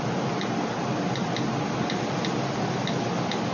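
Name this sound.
keyboard click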